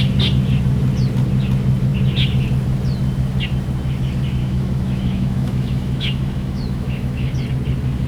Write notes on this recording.
Birds singing, The sound of a distant fishing boat, Wind and Trees, Zoom H2n MS+XY